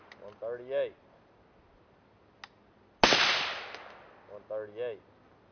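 A single suppressed shot from a 16-inch PWS 5.56 rifle firing 55-grain ball through a Mystic X 9mm silencer, about two and a half seconds in: a sharp report that echoes away over about a second, metering around 138 dB. The fading tail of the previous shot is heard at the start.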